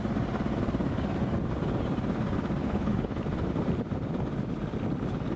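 A boat's engine running steadily with a fast, even throb, mixed with wind buffeting the microphone.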